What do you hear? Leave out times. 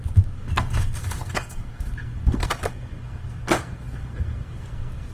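Irregular clicks and light knocks of trading cards and foil-wrapped card packs being handled on a desk, over a steady low hum.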